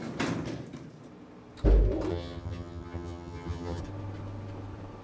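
Elevator doors sliding shut and meeting with one heavy thud a little over one and a half seconds in, followed by a low steady hum from the elevator car.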